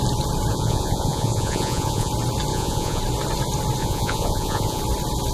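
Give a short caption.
Steady electrical mains hum with a faint even hiss underneath.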